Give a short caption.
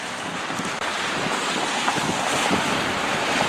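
Traffic on a rain-wet street: tyres hissing on the wet road as cars and hybrid-electric city buses pass, swelling and fading with each vehicle.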